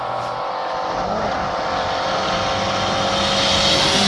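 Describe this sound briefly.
Rally car engines on a gravel forest stage. One car runs hard on a steady engine note as it drives away.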